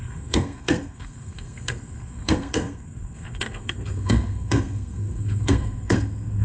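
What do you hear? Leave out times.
Hand tools working on a truck's front suspension: sharp metallic clicks and knocks of wrenches and sockets on the bolts, often coming in pairs, as the parts are fastened up.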